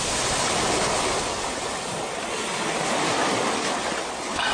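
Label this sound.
sea waves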